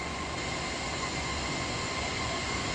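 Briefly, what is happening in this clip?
Ampang Line light-rail train pulling into the station, building up gradually as it approaches.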